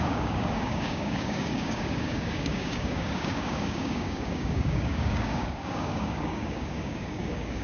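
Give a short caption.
City street traffic.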